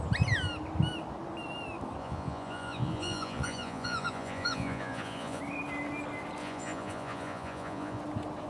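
Dogs at rough play, giving a quick run of short high-pitched yelps and squeaks through the first half, which stop about five seconds in. A faint steady hum runs beneath.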